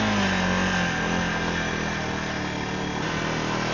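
A motor vehicle engine running close by. Its pitch eases down during the first second, then holds steady.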